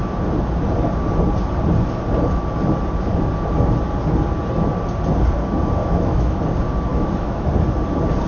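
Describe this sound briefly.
A GE Silverliner IV electric multiple-unit railcar running along the line, heard from inside the passenger car.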